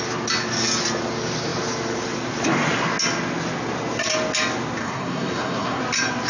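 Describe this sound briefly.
Irregular clicks and knocks of hands handling an FB500 stitching-wire despooler ring while fitting a rubber band around it, about eight in all.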